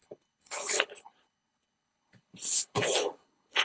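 Double-sided tape being pulled off its roll and pressed down onto paper: a few short rasping bursts with pauses between them.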